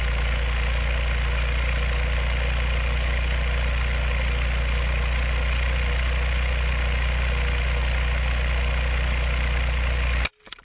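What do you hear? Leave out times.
Wind rushing over a GoPro camera tumbling in free fall after it dropped from a light plane. It is a loud, steady rush whose low rumble grows stronger as the camera falls.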